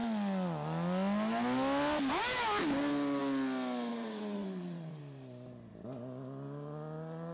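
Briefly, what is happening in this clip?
Suzuki GSX-R600 K6 inline-four with a Micron shorty exhaust, running steadily close by.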